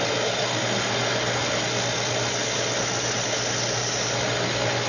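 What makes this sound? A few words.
belt sander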